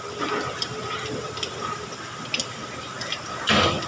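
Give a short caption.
Battered sweet potato fritters sizzling in hot oil in a frying pan, with many small crackles and pops.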